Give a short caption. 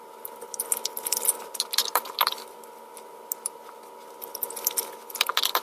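Foil wrappers being peeled and crinkled off Schmincke Horadam watercolour full pans, in four bursts of crackling, with a few sharp clicks in the longest, middle burst.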